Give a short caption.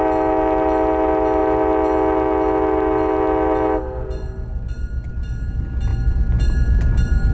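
EMD GP9 diesel locomotive's air horn, several notes sounding together, blowing the grade-crossing signal: two long blasts, a short one.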